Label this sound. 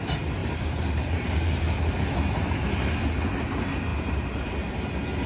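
freight train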